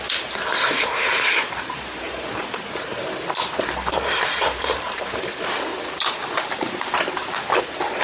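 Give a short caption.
Close-up eating sounds of a person eating spicy chicken wings and drumsticks by hand: wet chewing and mouth smacking, broken by sharp clicks and a few longer crunchy bites.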